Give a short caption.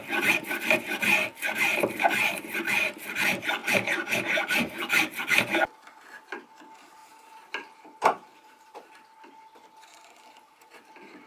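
Brass spokeshave shaving an oak spoon handle in rapid back-and-forth strokes, each cut a rasping shave.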